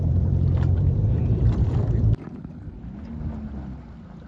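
Boat engines idling on the water: a loud, steady low hum that drops abruptly to a much quieter engine hum about two and a half seconds in, with a slight rise and fall in pitch near the end.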